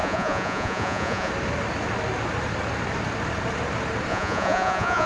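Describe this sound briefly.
Indistinct voices talking over a steady rumble of engines and traffic.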